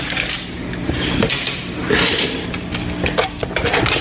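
A tape measure being pulled out and handled, giving a run of scattered sharp metallic clicks and rattles.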